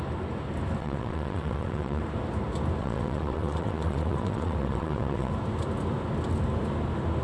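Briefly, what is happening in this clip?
Steady road and engine noise inside the cabin of a car driving at speed, a constant low rumble with no change in pace.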